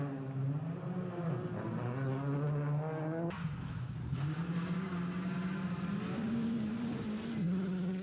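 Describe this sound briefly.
Rally cars' engines revving hard through the gears on gravel stages, the pitch climbing and falling back with each gear change, over the hiss of tyres on loose gravel. The sound changes abruptly several times as one car's pass gives way to another.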